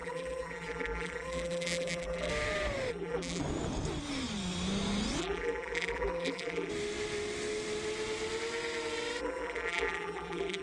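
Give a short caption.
Quadcopter's brushless motors and propellers whining, the pitch rising and falling with the throttle.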